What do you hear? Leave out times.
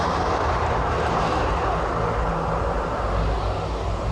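Steady rumble of distant vehicle traffic heard through an open, screened window.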